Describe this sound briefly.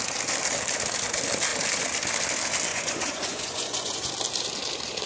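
Paddlewheel pond aerator running: a steady mechanical hum with the churn of water.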